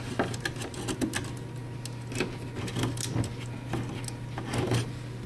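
Irregular small clicks and taps of hands handling parts inside the opened metal chassis of a diathermy (electrosurgical) unit, over a steady low hum.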